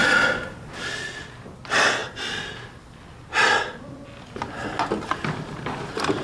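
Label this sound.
breathing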